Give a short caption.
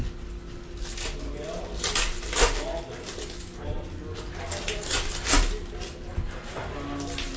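Foil trading-card pack wrapper crinkling and tearing as it is pulled open by hand, in several short bursts.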